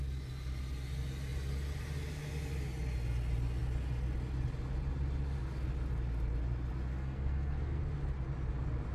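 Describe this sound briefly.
Car driving on a wet road, heard from inside.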